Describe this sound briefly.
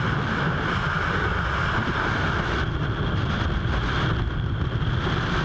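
Freefall wind rushing over a skydiver's camera microphone: a loud, steady roar that does not let up.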